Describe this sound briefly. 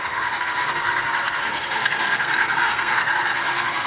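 Model locomotive DCC sound decoder playing a Class 45 diesel sound file through a small speaker: the diesel engine runs with its revs rising and falling.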